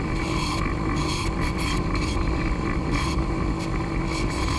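Delta bandsaw running and cutting through a thick stack of plywood sheets: a steady motor hum under a rasping cutting noise that swells and drops as the stack is fed into the blade.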